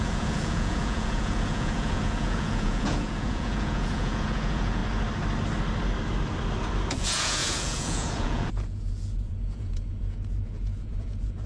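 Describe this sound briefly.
Semi-truck diesel engine idling with a steady low hum.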